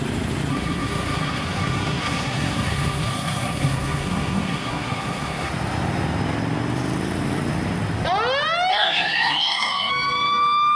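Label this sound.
siren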